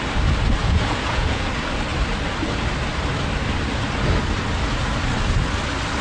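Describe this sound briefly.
Steady rush of flowing canal water.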